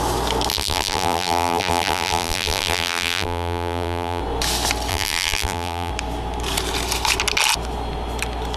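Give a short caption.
Handling sounds of instant-noodle preparation: rustling and scraping of a paper bowl and seasoning sachets, with sharp clicks here and there, over a steady low hum.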